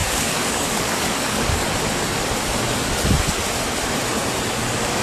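A steady rushing hiss with a few soft low thuds. A faint low hum comes in about halfway and grows stronger near the end.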